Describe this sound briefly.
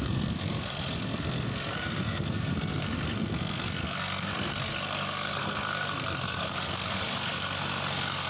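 Mahindra 575 tractor's diesel engine running steadily as the tractor works on iron cage wheels through a flooded paddy field.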